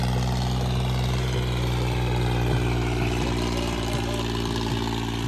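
Diesel engine of an old orange Fiat tractor running steadily under load as it pulls a disc harrow through loose soil.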